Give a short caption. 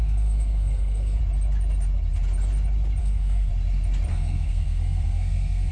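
Lifted 4x4 truck's engine running loud and low under load off-road, heard from the cab.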